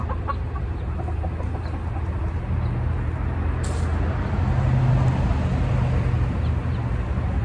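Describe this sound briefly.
Chickens clucking faintly while a shovel scrapes through the yard dirt, over a steady low rumble.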